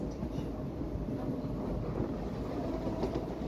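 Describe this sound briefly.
Mumbai suburban electric local train running, heard from on board: a steady rumble with wheels clattering over the rail joints.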